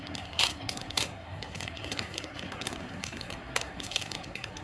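Plastic wrapper of a Beng-Beng chocolate wafer bar being torn open and crinkled by hand: irregular crackling and rustling, with a few sharper snaps.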